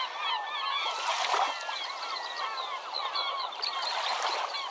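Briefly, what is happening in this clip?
A large flock of birds calling continuously: many short, overlapping rising and falling calls.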